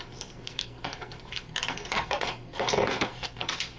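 Rapid, irregular clicking and scraping of an LCD TV panel and its frame being worked loose by hand, busiest in the second half.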